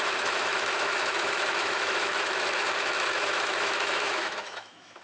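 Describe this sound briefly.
Usha Janome Allure electric sewing machine running steadily at speed, sewing a rickrack (triple zigzag) stretch stitch.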